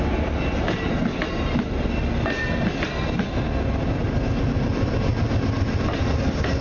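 Amtrak Amfleet passenger coaches passing close by at speed: a steady rumble of steel wheels on the rails, with a few sharp clicks as wheels cross rail joints about a second to three seconds in.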